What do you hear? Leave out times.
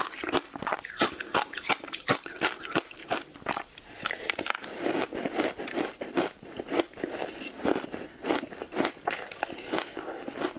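Shaved ice being crunched and chewed close to a clip-on microphone: a dense, continuous run of crisp crunches.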